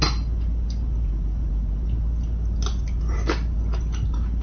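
A person chewing a mouthful of soy-sauce-pickled bangpung namul (coastal glehnia greens), with a few sharp clicks scattered through it.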